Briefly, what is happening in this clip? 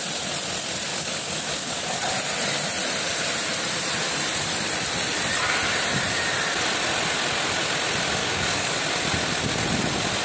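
Grinding wheel running against an air breaker hammer piston as it turns in the chuck, with coolant pouring and spraying.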